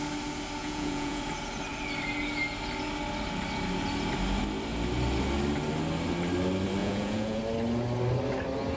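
Merseyrail PEP-family electric multiple unit pulling away from the station, its traction motors whining in several rising tones that climb in steps as the train gathers speed.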